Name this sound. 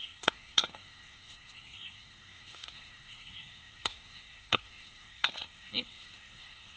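knife chopping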